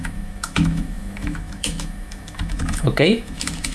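Computer keyboard keystrokes: a handful of irregular, separate key clicks, over a low steady hum.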